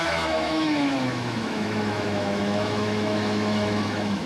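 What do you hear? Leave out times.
Jet-drive outboard motor on a Solar 420 Jet boat revving hard as the boat climbs a rapid.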